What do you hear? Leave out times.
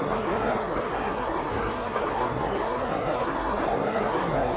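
Steady, even rushing noise with no rise and fall: the masking sound of a subliminal audio track.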